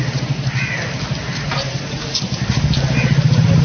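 A small engine running with a steady low pulsing hum that grows louder over the last second or so, with two short bird calls over it, about a second in and about three seconds in.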